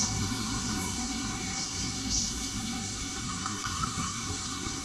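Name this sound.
bird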